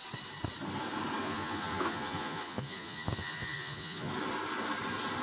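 Meat band saw running with its blade cutting through a frozen beef silverside: a steady high-pitched whine, with a few short knocks along the way.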